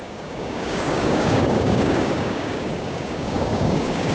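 Ocean surf: waves rushing in, fading in and swelling to a peak about two seconds in, then surging again near the end.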